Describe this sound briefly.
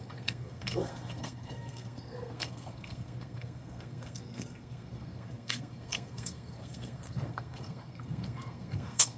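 Close-miked wet eating sounds: chewing and lip smacking on saucy barbecued chicken and rice, with scattered sharp wet clicks.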